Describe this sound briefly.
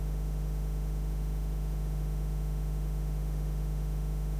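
Steady electrical mains hum: a low, unchanging buzz with a long stack of overtones over faint hiss.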